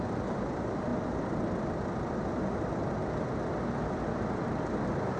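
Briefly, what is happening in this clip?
Steady street traffic noise: a continuous rumble and hiss that stays level, with no distinct events.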